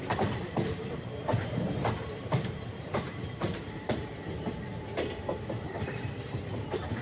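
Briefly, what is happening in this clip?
Coach wheels of the 14206 Delhi–Faizabad Express clattering over rail joints and points, heard on board, over a steady running rumble. The clicks come thick and irregular.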